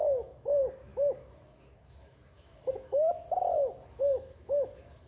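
Spotted dove cooing: two phrases of about five rounded coo notes each, the second starting about two and a half seconds in.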